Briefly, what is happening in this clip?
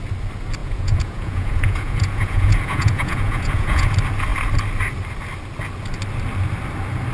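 Mountain bike riding fast down a dirt and gravel trail, heard from a camera on the bike or rider: a steady wind rumble on the microphone under the hiss of tyres on loose dirt, with frequent short rattles and clicks as the bike goes over bumps.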